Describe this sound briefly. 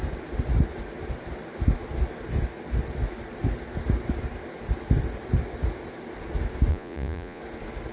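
A double-cut carbide burr pressed and rolled by hand over a modelling-clay dome on a paper pad: faint, irregular, dull low bumps and rubbing.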